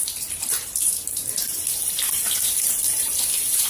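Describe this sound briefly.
Hands being washed under a wall tap: wet rubbing with scattered drips and splashes.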